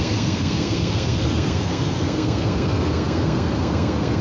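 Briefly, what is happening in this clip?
Outdoor ambience: a steady low rumble with small birds calling over it, first a quick run of about ten repeated chirps.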